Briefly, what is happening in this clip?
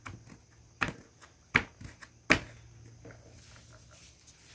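Base of a glass bottle pounding colored naphthalene mothballs into powder on a tabletop.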